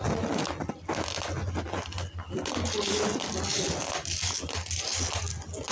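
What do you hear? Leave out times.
Raw basmati rice being chewed.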